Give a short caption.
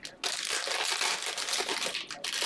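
Foil trading-card pack wrappers crinkling and tearing as they are ripped open and handled, in a run of short, crisp rustles with brief pauses.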